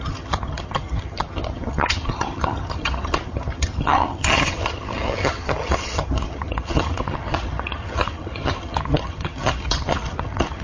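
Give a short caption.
Close-miked biting and crunching of a frozen ice cream bar's hard pink coating: a dense run of crisp cracks and crunches. A steady low hum sits underneath.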